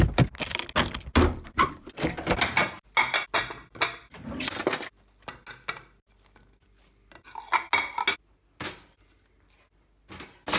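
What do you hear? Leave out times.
Dishes and cutlery clattering: a string of sharp knocks and clinks as bagels are handled on a plate and a knife works on them.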